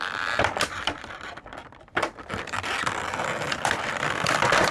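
Clear plastic packaging bag crinkling and rustling as it is worked off a piggy bank, with sharp crackles here and there and a loud burst of them near the end.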